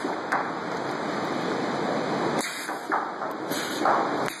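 Handheld stud welding guns firing steel studs onto a steel plate: hissing, crackling arc noise broken by about four sharp cracks as welds strike and the studs plunge.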